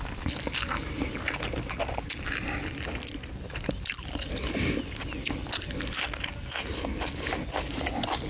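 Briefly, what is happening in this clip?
A person chewing close to the microphone, eating rice noodles in green curry with fresh vegetables, with many crisp crunches and wet mouth clicks at an uneven pace.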